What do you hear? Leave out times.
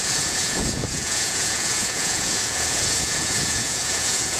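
Eurocopter EC135 helicopter running on the ground with its rotor turning: a steady turbine whine and hiss with one constant high tone. A few brief low thumps come through, the clearest near the two-thirds mark.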